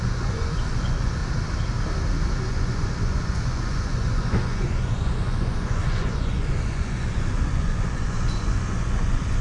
chome asakusa, tokyo - evening streets
quiet streets, bicycles, cars, sounds from behind the windows and doors
Taito, Tokyo, Japan